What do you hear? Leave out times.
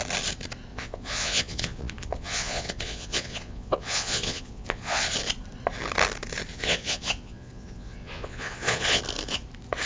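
A knife blade shaving a block of Colift gym chalk (magnesium carbonate): repeated short, dry scraping strokes in quick succession as thin crumbly flakes peel off the block.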